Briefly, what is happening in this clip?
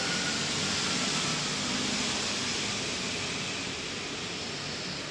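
Half-horsepower LG S05LFG-2 split air-conditioner outdoor unit running.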